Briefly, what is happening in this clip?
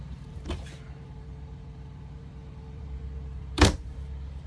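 A steady low mechanical hum, with a handful of sharp knocks and clacks over it.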